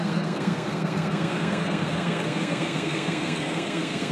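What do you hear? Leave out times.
Air-conditioning unit running steadily inside a small metal trailer: a constant low hum under an even hiss.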